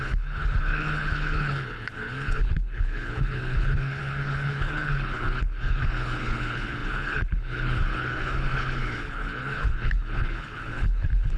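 Honda TRX90 mini quad's four-stroke engine at race pace, revving up and dropping back again and again as the throttle opens and closes, with wind rushing over a helmet-mounted camera and a few sharp knocks from the bumps.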